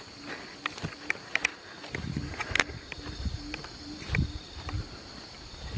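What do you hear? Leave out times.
Steady high chirring of crickets and other insects.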